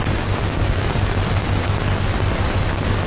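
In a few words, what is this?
film noise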